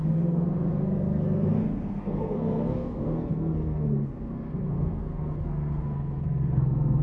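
2018 Ford Mustang GT's 5.0 V8 with a straight-piped exhaust (no mufflers, X-pipe), heard from inside the cabin while driving: a loud, steady exhaust drone whose pitch rises and falls a few times near the middle, then settles steady again.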